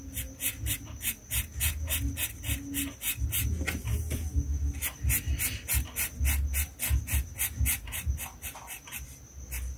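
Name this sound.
pen scribbling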